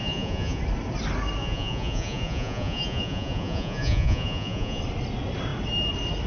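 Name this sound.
bird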